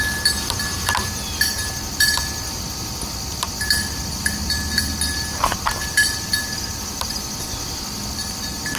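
Footsteps through dry field grass and brush, with scattered rustles and clicks and a few faint metallic jingles, over a steady high hiss.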